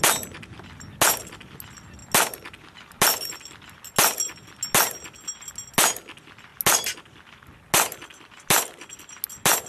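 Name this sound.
pistol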